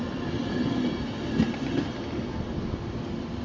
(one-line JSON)
{"title": "Stazione di Chiavari", "description": "an arriving trains futuristic fury...", "latitude": "44.32", "longitude": "9.32", "altitude": "6", "timezone": "Europe/Berlin"}